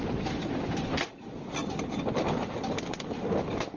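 A metal scraper prying and scraping a hot-glued wooden template off a painted fibreglass deck. There is a sharp snap about a second in, and a few more clicks near the end as the glue lets go.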